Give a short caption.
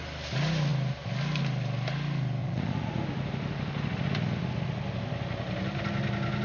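Off-road vehicle engine revving up and dropping back again and again as it climbs rough ground.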